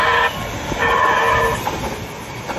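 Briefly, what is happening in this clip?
Los Angeles Metro A Line light-rail train arriving at a station.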